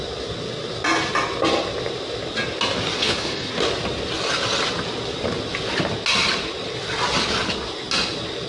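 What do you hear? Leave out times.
Metal ladle stirring pork stew in a metal pot, clinking and scraping against the pot over and over at an uneven pace, over a steady hiss.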